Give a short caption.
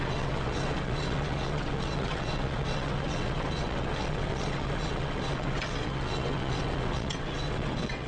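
Tractor engine running steadily under load, driving a self-loading forage wagon's pickup and conveyor, with a continuous mechanical clatter and regular sharp clicks.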